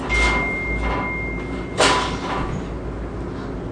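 Soft scuffs and a sharper knock about two seconds in, from handling a dog on a steel exam table during a stethoscope check, with a faint steady high tone over the first couple of seconds.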